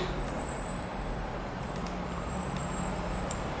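Steady low hum over a hiss of background noise, with a faint click about three and a half seconds in.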